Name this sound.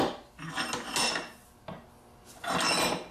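bench vise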